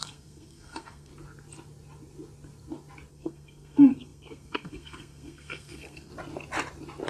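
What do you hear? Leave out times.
Close-up chewing and crunching of breaded fried chicken bites.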